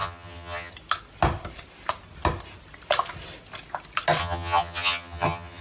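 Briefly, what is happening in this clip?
Metal slotted spatula clinking and scraping against a stainless steel pot while stirring and mashing juicy, sugared medlar fruit, with wet squelching.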